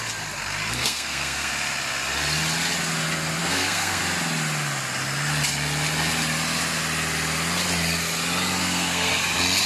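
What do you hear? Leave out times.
Off-road buggy's engine revving hard under load as it claws up a steep dirt slope, its pitch rising and falling over and over.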